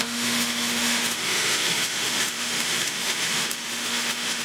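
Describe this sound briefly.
Freshly roasted coffee beans dropping out of a Probat drum roaster into its cooling tray, rattling and crackling as the stirring arms sweep through them.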